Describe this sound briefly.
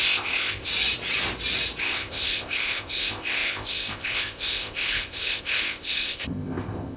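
A small stone rasping back and forth against a steel hand file as it is carved.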